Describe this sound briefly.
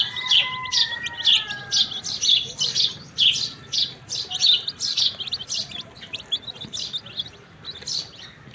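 A flock of young chicken chicks peeping without pause, with many rapid high cheeps overlapping one another.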